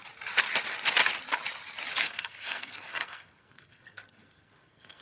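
Dry fallen leaves crunching and rustling in several quick bursts, then only faint rustles over the last few seconds.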